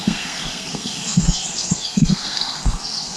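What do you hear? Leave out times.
Footsteps on a dirt track.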